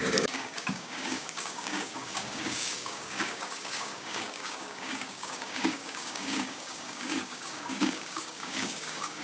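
Horse chewing hay: a faint, regular crunching of munching, about three chews every two seconds.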